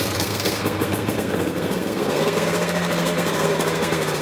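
2019 KTM 250 EXC TPI single-cylinder two-stroke engine running at steady throttle, sounding as a healthy TPI should, smooth and even. About two seconds in the revs step up a little and hold steady.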